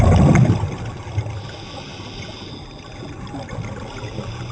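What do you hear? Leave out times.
Water.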